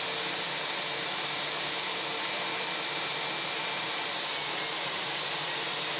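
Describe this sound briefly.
Airbus A320's twin IAE V2500 turbofan engines running at idle while the airliner taxis in to the gate: a steady loud rushing noise with a high whine whose pitch drifts slightly.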